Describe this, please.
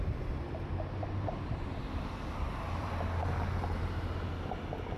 Sound effects > Vehicles
Sound recording of a car passing by and driving over a swinging concrete slab. Recording done next to Hervannan valtaväylä, Hervanta, Finland. Sound recorded with OnePlus 13 phone. Sound was recorded to be used as data for a binary sound classifier (classifying between a tram and a car).
Finland, Field-recording